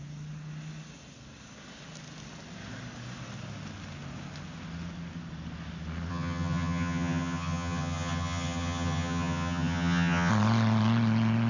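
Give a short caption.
Comp safari off-road race cars' engines revving hard, the pitch climbing and dropping with throttle and gear changes.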